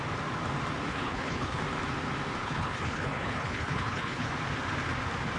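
Model railroad freight train rolling along the track: a steady rattle and hum of the wheels on the rails.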